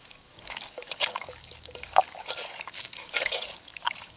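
Soft, irregular wet squelching and squishing of a hand kneading raw chicken pieces into a yogurt and spice marinade in a clay pot.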